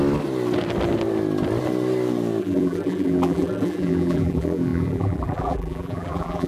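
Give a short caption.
Dirt bike engine revving as the bike is ridden along a rough trail.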